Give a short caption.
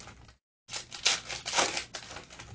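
Foil wrappers of Panini Optic football card packs being torn open and crinkled by hand, in repeated irregular bursts.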